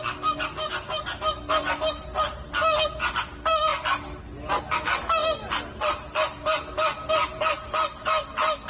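A flock of large birds honking in quick succession, about four calls a second, with a short break about halfway through.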